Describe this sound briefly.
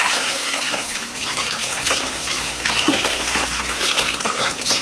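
Water splashing and trickling as salted napa cabbage is rinsed and rubbed by hand in a basin of running water.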